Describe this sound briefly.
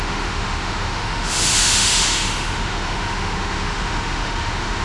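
Grove mobile crane's diesel engine running steadily under a lift.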